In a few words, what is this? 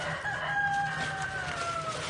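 rooster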